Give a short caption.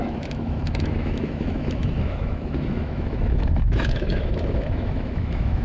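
Mountain bike descending a dirt trail: wind buffeting the microphone over tyre rumble.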